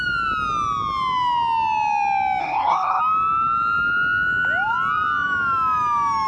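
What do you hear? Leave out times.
Sirens of fire apparatus, a fire engine and a ladder truck among them, wailing as they pull out on a call: several wails rising and falling, overlapping out of step with one another.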